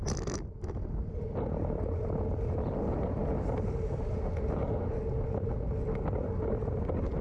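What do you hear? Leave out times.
Riding noise picked up by a camera on a moving bicycle.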